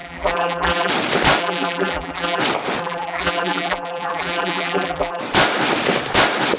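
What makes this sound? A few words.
rifle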